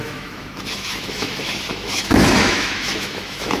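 A boxing glove punch landing on a leather focus mitt: one sharp smack about halfway through.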